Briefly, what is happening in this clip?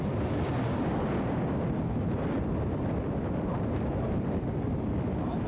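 Loud wind buffeting on the microphone together with road noise from a car driving at highway speed, a steady roar with no distinct events.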